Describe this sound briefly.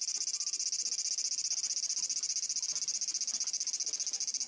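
Cicada calling.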